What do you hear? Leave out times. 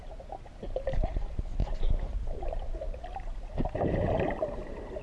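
River water heard underwater through a GoPro's waterproof housing: a muffled, swelling rush and gurgle, with a few dull bumps.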